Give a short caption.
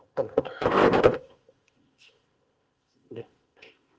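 A car hood being unlatched and raised.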